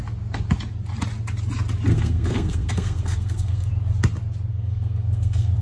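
Basketball bouncing on a concrete driveway, a few sharp bounces, the loudest about three and a half seconds in, over a low steady rumble that grows slowly louder. A short shout comes about halfway through.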